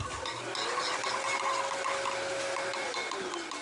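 A spoon stirring a slime mixture in a bowl, with irregular clinks and taps of the spoon against the bowl. A faint held tone runs through the middle and slides down in pitch near the end.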